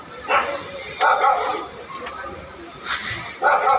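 A dog barking a few times in short bursts over faint background noise.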